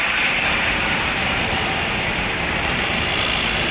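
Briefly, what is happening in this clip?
Eurocopter EC135 twin-turbine helicopter flying overhead. Its steady rotor and turbine noise, with a bright hiss, fades gradually as it moves away.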